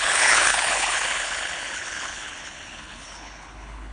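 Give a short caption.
A 1:18 RC buggy with a Racerstar 2435 brushless motor drives on fine gravel: tyre crunch mixed with motor whine.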